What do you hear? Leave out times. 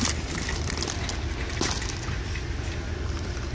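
Plastic sleeve around a potted basil plant crinkling as it is handled, with a few sharp clicks and knocks, over a steady low hum of store ambience.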